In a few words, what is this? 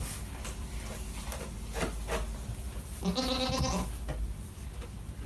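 goat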